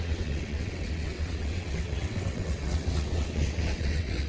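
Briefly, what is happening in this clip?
Freight cars of a long mixed manifest train rolling slowly past: a steady rumble of steel wheels on rail with clickety-clack wheel clatter.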